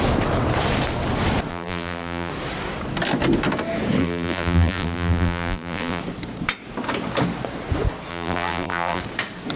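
Footsteps and rustling outdoors over leaves and grass, then a door's lever handle and latch clicking sharply about six and a half seconds in as the door opens, followed by more footsteps and handling noise.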